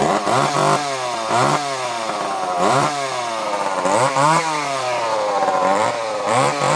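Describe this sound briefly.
Vintage Montgomery Ward 2.1 cubic inch two-stroke chainsaw, just pull-started and running free with no bar or chain fitted.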